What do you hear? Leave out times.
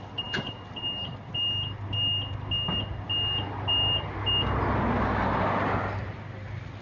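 Cityfort electric utility vehicle working.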